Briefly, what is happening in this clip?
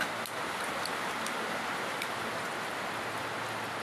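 Scattered light clicks and clinks of brass cartridges and an M1 Garand's en bloc clip being handled.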